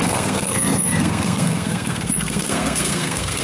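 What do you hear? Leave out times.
Beta trials motorcycle engine running and being blipped by the rider on rocky ground.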